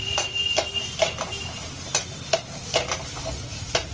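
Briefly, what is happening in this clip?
Chilli chicken (chicken, onions and capsicum) sizzling as it is stir-fried in a wok over a gas burner, with a metal ladle clanking and scraping against the wok.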